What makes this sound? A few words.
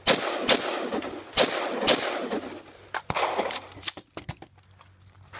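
gunshot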